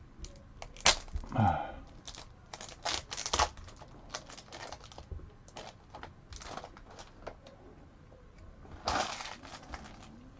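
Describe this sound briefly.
Plastic shrink-wrap crinkling and tearing as it is peeled off a sealed set of hockey trading cards.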